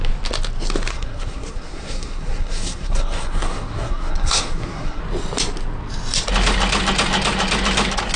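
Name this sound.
sewing machine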